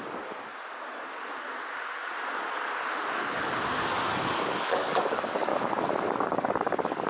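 Wind buffeting the microphone, building through the second half into a gusty, fluttering rumble.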